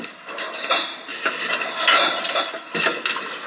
West Loop, Chicago, IL, USA - gate
contact mic recording of chain link fence next door to Baba Pita.
29 November 2014